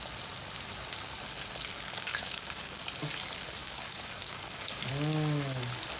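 Flour-coated chicken thighs deep-frying in hot oil in a small wok: a steady sizzle with crackles that grows louder about one and a half seconds in. A short voice sound, like a hum, comes near the end.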